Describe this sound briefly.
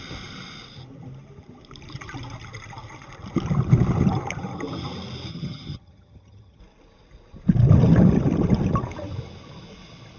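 Scuba diver breathing through a regulator underwater.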